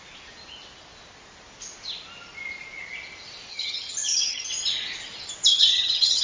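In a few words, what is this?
songbird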